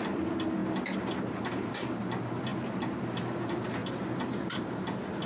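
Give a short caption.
Airport apron bus running at low speed, heard from inside the cabin as a steady low engine drone, with a few sharp clicks.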